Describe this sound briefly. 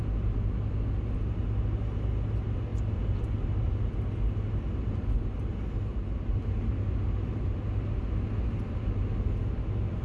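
Steady low rumble of a car's engine and tyres on a snowy road, heard from inside the cabin while driving.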